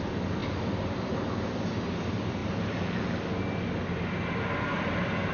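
Steady low engine drone with an even hum underneath, holding at one level throughout.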